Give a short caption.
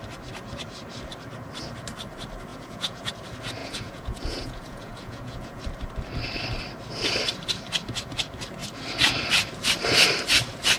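A small sponge dabbing and rubbing white medium through a stencil onto card.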